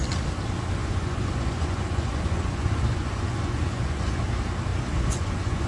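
Steady low background rumble, with a faint click near the start and another near the end, from carburetor parts being handled.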